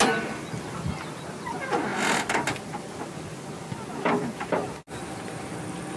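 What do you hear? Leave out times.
A handful of separate clunks and clicks from a Toyota car's hood release lever and front hood latch being worked and the hood being raised, with a brief scrape.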